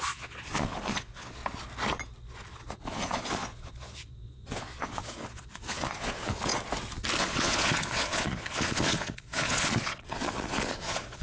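Parts being rummaged through on a shop shelf: paper and plastic packaging rustling and crinkling, with small knocks and clicks as items are moved, busier in the second half.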